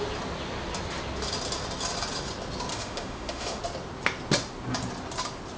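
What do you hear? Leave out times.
Thin tinplate biscuit tins being handled on a wooden table: light rustling and a handful of scattered metallic clicks and clinks as the hinged tin halves are opened, closed and set down.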